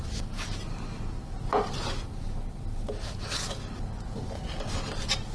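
Dough scraper cutting through soft bread dough on a countertop, with one sharp tap of the scraper on the counter about two seconds in, then softer scraping and rubbing of the dough.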